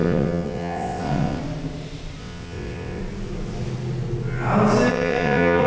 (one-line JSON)
{"title": "Müggelturm - inside tower ambience, singer", "date": "2016-10-16 15:35:00", "description": "place revisited on an gray autumn Sunday afternoon. A singer performs a few steps below.\n(Sony PCM D50, Primo EM172)", "latitude": "52.42", "longitude": "13.63", "altitude": "85", "timezone": "Europe/Berlin"}